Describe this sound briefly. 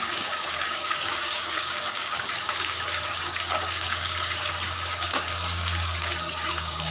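Serundeng-spiced chicken pieces deep-frying in hot oil over a high flame, a steady sizzle in an aluminium wok.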